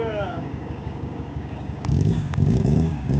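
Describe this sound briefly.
1981 Volkswagen Rabbit engine running on its first start after sitting seven years.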